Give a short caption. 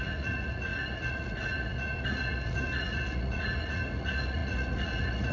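Norfolk Southern SD70-series diesel locomotive in street running, its horn sounding almost without a break over the engine's low rumble.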